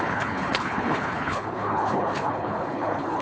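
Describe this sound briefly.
Outdoor city ambience: a steady rumble like distant traffic.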